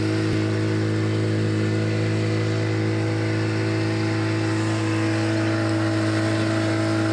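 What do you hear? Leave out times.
Motorboat engine running at a steady speed: an even, unchanging hum.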